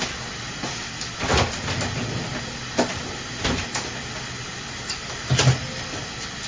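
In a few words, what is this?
kitchen clatter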